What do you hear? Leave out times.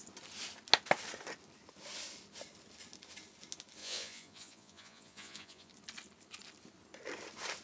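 Wooden chopsticks stirring raw egg through chopped flowers in a stainless steel bowl: a moist, crinkly rustling and squishing with irregular sharp clicks of the chopsticks against the metal bowl.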